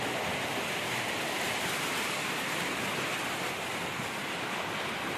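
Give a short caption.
Windy rainstorm.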